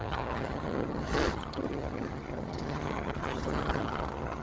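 Wind rushing on an action camera's microphone, mixed with skis scraping on packed snow, with a louder scrape about one and a half seconds in.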